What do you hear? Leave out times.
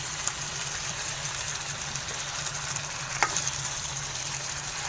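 Chicken pieces sizzling in butter and cream in a pan while a spoon stirs them, a steady frying hiss with two light knocks of the spoon against the pan.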